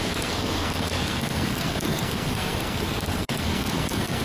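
Wood campfire crackling: a steady hiss with scattered sharp pops.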